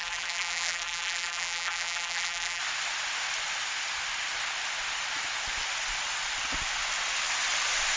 Soundscapes > Nature
A water fountain from different recording angles and various distances.
field-recording, fountain